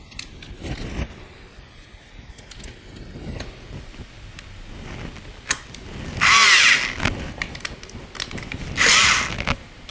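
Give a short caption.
Small cordless electric screwdriver driving screws into an aluminium frame, running in about eight short bursts of a steady whine.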